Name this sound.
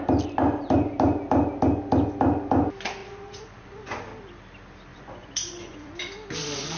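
knife chopping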